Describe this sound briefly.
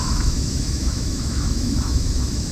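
Steady high insect chirring over a low wind rumble on the microphone, with a few faint short bird calls.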